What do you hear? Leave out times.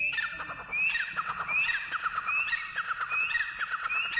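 Francolin (teetar) calling.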